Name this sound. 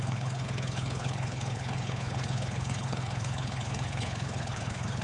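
tractor engine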